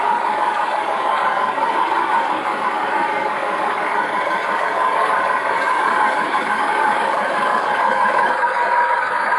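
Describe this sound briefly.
MrRCsound module in a Tamiya Scania RC truck playing a diesel truck engine sound through the model's small speaker as it drives; the sound is steady and thin, with no deep bass.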